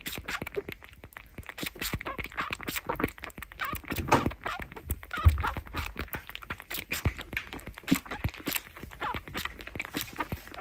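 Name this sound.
kitten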